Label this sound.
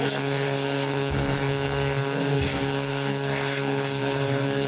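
electrical hum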